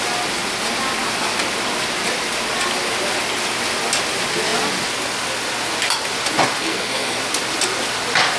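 Tteokgalbi (minced-meat patties) sizzling on a flat metal griddle. In the second half a metal spatula taps and scrapes against the griddle plate several times.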